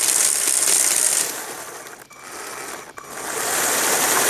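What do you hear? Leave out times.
Lego Technic flywheel governor driven at high speed by a Power Functions L-motor geared up 20:12 and 36:12: a fast whirring, rattling clatter of spinning plastic gears and parts.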